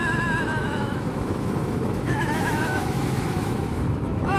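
Go-kart running at speed with a steady engine and wind rush, and tyres squealing in wavering screeches through the corners: once at the start, briefly about two and a half seconds in, and again near the end.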